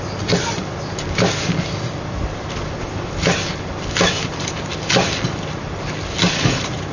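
Kitchen knife chopping a bunch of thin green onions on a wooden cutting board: short, crisp cuts and taps of the blade on the wood, about one a second.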